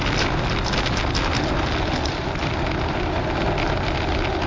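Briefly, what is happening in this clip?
Wind rushing over the microphone of a camera on a bicycle riding at about 20 mph on rough, broken pavement, with the bike rattling in many small clicks and knocks.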